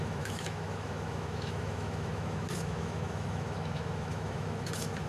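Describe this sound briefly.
Parboiled rice being spread by hand over a biryani layer in a steel pot: a few faint, brief clicks over a steady low hum.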